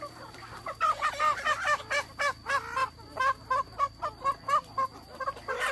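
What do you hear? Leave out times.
Chickens clucking.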